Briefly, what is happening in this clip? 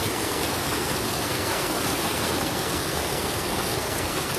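Rushing water of a woodland stream cascading over rocks, a steady, even rush.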